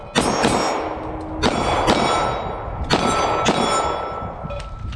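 Semi-automatic pistol fired six times in three quick pairs at steel targets. The struck steel plates ring with a sustained metallic tone between the shots.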